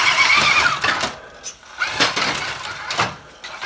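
Electric motor of an RC rock crawler whining steadily under load as it climbs, cutting out about a second in; then three sharp knocks about a second apart.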